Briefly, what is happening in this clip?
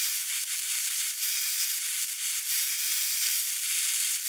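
Oxy-fuel torch flame hissing steadily as it preheats a cracked cast iron exhaust manifold before welding.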